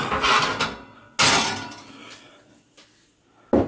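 A glass baking dish taken out of an oven and set down on a wooden board, with two sudden knocks: one about a third of the way in that fades over about a second, and a sharper one near the end.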